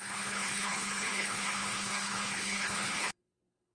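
Countertop blender motor running steadily and loudly as it blends a jar of liquid vegetable juice, a steady hum under the whir of the blades; it cuts off suddenly a little over three seconds in.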